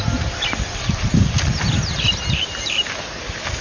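Outdoor ambience: uneven low gusts of wind on the microphone that ease off a little under three seconds in, a few short chirping bird calls around the middle, and a steady high whine.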